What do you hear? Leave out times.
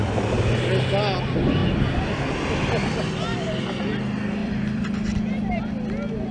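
Motorcade vehicles passing on the highway.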